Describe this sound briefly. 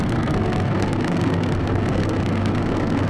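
Yamaha 250 single-cylinder motorcycle engine running steadily at cruising speed, mixed with wind noise over the bike-mounted camera.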